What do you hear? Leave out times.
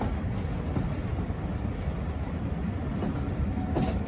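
Heritage passenger train hauled by a Class 31 diesel locomotive running along the line, heard from on board.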